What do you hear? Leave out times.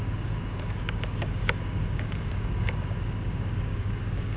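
A vehicle passing close by.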